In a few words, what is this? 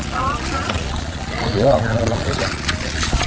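background voices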